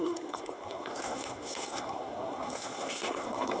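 Scattered small clicks, taps and rustles of a phone with an attached microphone being handled and adjusted close to the mic, with the tail of a hummed "mm" fading out at the start.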